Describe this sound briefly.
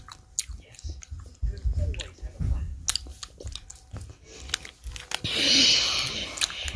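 Close-up chewing of sour Skittles candies: soft, wet clicks of chewing.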